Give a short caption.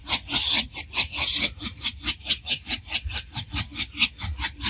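Steam locomotive working hard as it hauls a passenger train.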